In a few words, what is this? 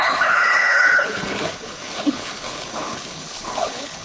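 rooster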